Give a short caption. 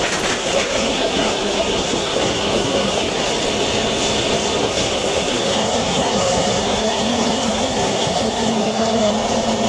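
Steady din of workshop machinery running, a continuous mechanical hum with rattle and clatter.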